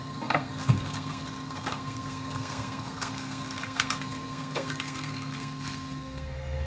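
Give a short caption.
Scattered light clicks and rustles of a steel lathe chuck being unwrapped from a plastic bag and turned over in the hands, over a steady low electrical hum.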